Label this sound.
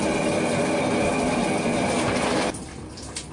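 shower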